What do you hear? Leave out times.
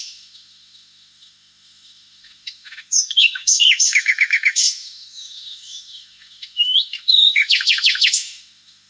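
Nightingale singing.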